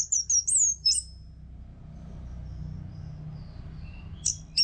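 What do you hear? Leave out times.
Orange-headed thrush singing loudly, in repeated bursts of quick, varied whistled phrases with short pauses between them, and higher, thinner notes in the later bursts.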